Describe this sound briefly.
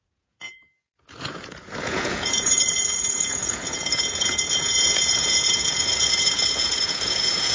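Dry cat kibble poured into a glass jar.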